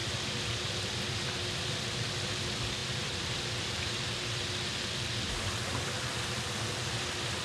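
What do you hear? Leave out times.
Battered pork ribs deep-frying in a fryer of hot oil: a steady, rain-like sizzle and bubbling with no breaks, over a steady hum.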